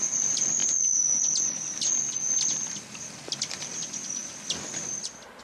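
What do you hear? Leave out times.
Hummingbirds at close range.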